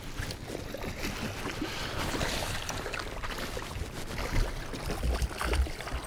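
Water splashing irregularly as a hooked bass thrashes at the surface beside the boat during the fight.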